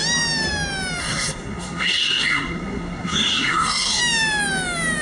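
Kitten meowing four times in a row. The first and last meows are long and fall in pitch, and the short one about two seconds in is the loudest.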